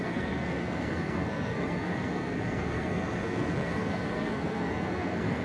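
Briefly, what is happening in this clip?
Steady rumble and hum of a railway station platform, an even noise with a low drone that does not change.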